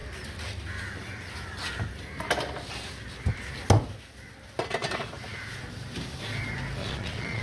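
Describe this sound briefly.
Crows cawing over and over.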